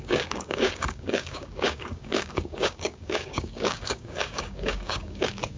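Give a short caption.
Crunching and chewing of deep-fried breaded chicken sticks (Kanzler crispy chicken sticks dusted with chili flakes), a rapid, steady run of crisp crunches.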